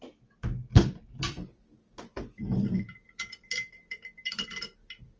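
Tableware knocking a few times, with one sharp thud the loudest, then a drink being stirred with a straw in a glass mason jar, clinking against the glass several times.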